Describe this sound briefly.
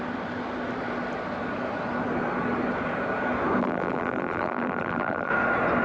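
Jet engine noise from a Saab JAS 39 Gripen and two Eurofighter Typhoons flying over in formation, growing steadily louder as they approach.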